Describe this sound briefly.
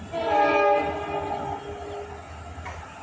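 Horn of an approaching WDG4 diesel locomotive.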